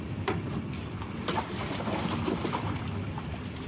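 Large catfish thrashing in a shallow tub of water as a landing net is swept through and scoops them up, a steady churning of water with several sharp splashes and slaps.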